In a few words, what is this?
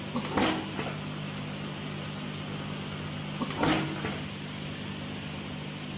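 crimping machine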